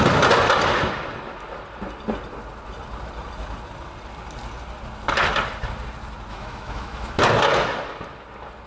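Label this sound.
explosion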